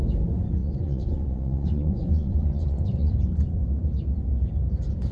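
Steady low rumble, with faint, short high chirps scattered through it.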